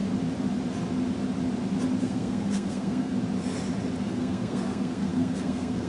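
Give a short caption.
Felt-tip marker writing on paper.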